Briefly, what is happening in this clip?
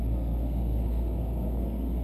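Diesel limited express train heard from inside the passenger car.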